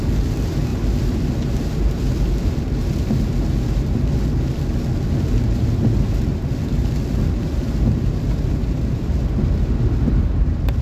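Steady in-car driving noise in rain: a low rumble of the engine and tyres on a wet road, with an even hiss of rain and spray on the windshield. A single faint click near the end.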